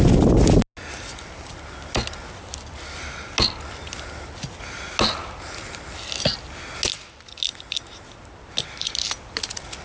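A second of loud rustling from walking through leaf litter cuts off abruptly. Then a large Wenger Blade Wolverine knife chops at a dead tree trunk to take off a branch stub: three sharp chops about a second and a half apart, then several lighter knocks.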